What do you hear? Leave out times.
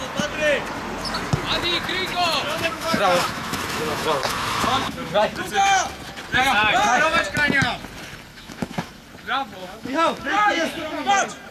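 Football players and coaches shouting across an open pitch during play, with sharp thuds of the ball being kicked.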